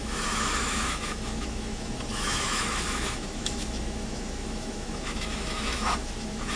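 Vine charcoal scratching faintly across a primed canvas panel as stripe markings are drawn, in several strokes about a second long with short pauses between.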